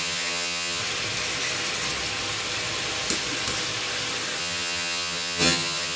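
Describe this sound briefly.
Pumpkin pieces sizzling steadily in oil in a metal kadai as chopped onion goes in.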